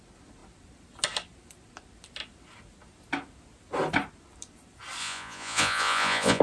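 Scattered small clicks and taps, with a spell of rustling near the end, as wire leads with crimped connectors and an inline blade-fuse holder are handled and fitted together.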